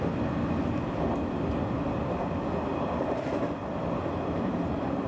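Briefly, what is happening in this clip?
Nishitetsu electric express train running on track, heard from inside at the front of the cab end: a steady rumble of wheels on rail under a constant hum.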